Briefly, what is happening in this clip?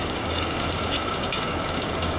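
Underwater ambience picked up by a camera in its waterproof housing: faint irregular clicks and crackles over a steady low hum.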